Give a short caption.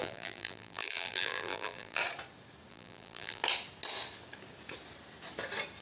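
Irregular metallic clinks, knocks and rattles as a light fitting is taken apart by hand: pliers working on its fixings and wires, and the thin aluminium reflector and housing knocking against the bench.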